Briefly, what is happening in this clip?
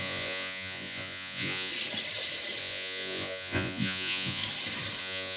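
Water running from a bathroom tap into a sink, with irregular splashing as a face is wetted with it before shaving.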